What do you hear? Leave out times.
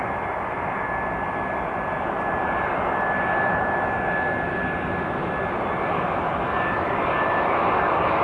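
Arriving jet airliner passing by, its engine noise building up and holding loud.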